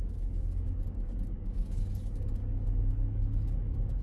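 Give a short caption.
Cabin noise of a car pulling away from a stop and driving on.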